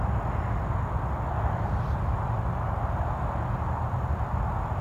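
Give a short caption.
Steady outdoor evening ambience: an even hiss with a low, unsettled rumble underneath and no distinct thunderclap.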